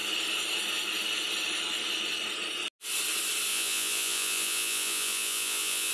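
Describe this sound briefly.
Sawmill band saw running steadily while a log is fed through it, a constant mechanical whine and rush.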